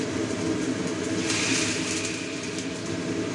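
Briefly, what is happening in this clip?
Pork trotter and chicken pieces frying in a wok, a steady sizzle over a constant low hum.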